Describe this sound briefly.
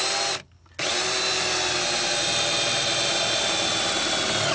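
Cordless drill with a step drill bit boring a starter hole through a vehicle's sheet-metal door sill: a short burst of the motor's whine.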